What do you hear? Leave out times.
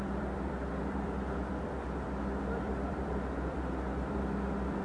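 A vehicle engine running steadily, a constant low drone over an even wash of outdoor noise.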